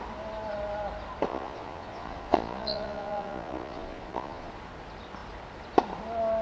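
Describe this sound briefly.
Tennis rally on a hard court.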